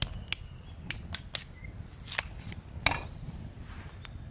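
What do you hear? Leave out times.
Thin dry kindling sticks being cut and handled with a knife: about a dozen sharp, irregular wooden clicks and snaps.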